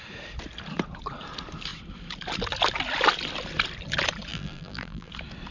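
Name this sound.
mud digging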